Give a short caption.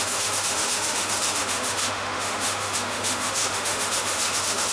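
Peeled mountain yam (yamaimo) grated by hand on a white grater: a continuous rapid rasping scrape of the yam worked back and forth across the teeth.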